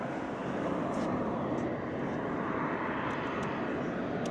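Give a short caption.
Jet airliner engines running, a loud steady rushing noise.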